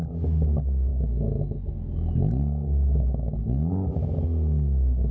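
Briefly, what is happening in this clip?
Ford Focus ST's turbocharged four-cylinder through an MBRP cat-back exhaust, heard at the tailpipes. First it accelerates in normal driving, the pitch climbing in each gear and dropping at each shift.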